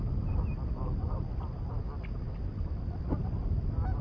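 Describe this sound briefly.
A low steady rumble with a few faint bird chirps.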